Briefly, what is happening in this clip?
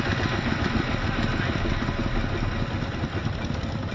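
Single-cylinder diesel engine of a Kubota two-wheel walking tractor running steadily with a rapid, even chug.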